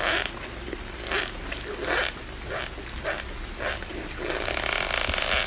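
Crunching in short bursts, roughly twice a second and irregular, over a steady rain-like hiss and a low hum.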